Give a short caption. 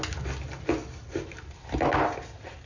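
Chunks of hardened baking soda being bitten and crumbled: a long run of crisp, irregular crunches that come in clusters with short pauses between them.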